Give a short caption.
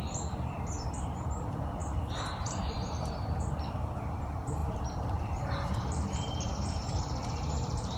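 Songbirds chirping and calling over a steady low background rumble.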